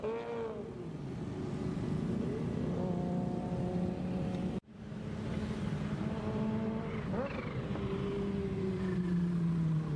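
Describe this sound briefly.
Kawasaki H2's supercharged inline-four through a RaceFit aftermarket exhaust, accelerating hard and running up through the revs again and again: the engine note climbs steeply in pitch, drops back and climbs again.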